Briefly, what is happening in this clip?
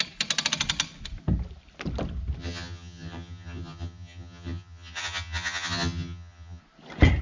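Hand-crank winch ratcheting.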